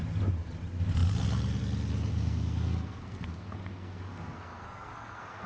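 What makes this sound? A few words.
car engine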